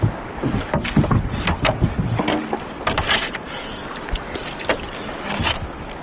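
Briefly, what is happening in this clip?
Kayak paddle strokes in fast, shallow river current: the blades dip and pull with irregular splashes and knocks over a steady rush of water.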